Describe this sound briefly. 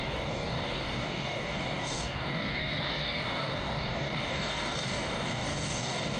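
Four jet engines of an Airbus A380 at taxi power: a steady rumble with a high whine, growing slowly louder as the aircraft taxis closer.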